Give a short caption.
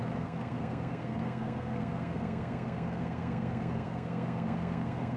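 A steady low hum with a faint, thin steady tone above it, unchanging throughout.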